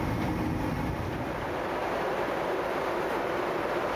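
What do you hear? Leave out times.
Boeing 747 engines and airflow at takeoff power, heard inside the cabin: a loud, steady, deep rumble and rush through the takeoff roll and climb-out.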